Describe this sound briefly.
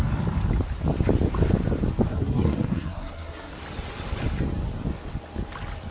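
Propeller aircraft flying over low.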